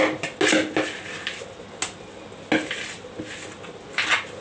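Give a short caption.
A spoon scraping and knocking thick batter out of a plastic bowl into a round metal baking tray.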